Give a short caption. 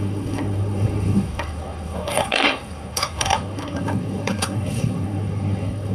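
Hand tools on a scooter's engine mounting bolt: a chrome socket and ratchet handle give a few separate metallic clicks and clanks.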